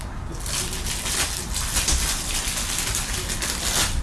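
Plastic wrapping crinkling as it is handled, with a few short sharp crackles, the last near the end.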